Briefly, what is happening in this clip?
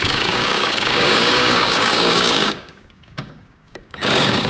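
Cordless impact driver tightening bolts in several runs of rapid hammering.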